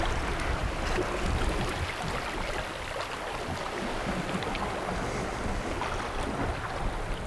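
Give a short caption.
Shallow seawater lapping and rippling against weedy rocks, with gentle wind on the microphone and two or three sharp clicks.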